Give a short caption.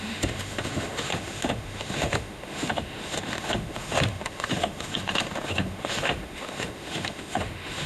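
Scattered small clicks, taps and rattles of plastic console trim being handled and pressed into place around a freshly installed short shifter.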